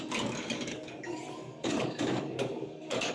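Star Wars pinball machine in play during multiball: flippers, solenoids and balls clacking and knocking in sharp, irregular hits over the machine's game sounds.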